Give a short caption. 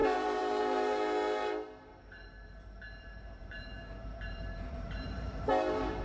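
Norfolk Southern SD70ACe diesel locomotive's horn sounding five blasts.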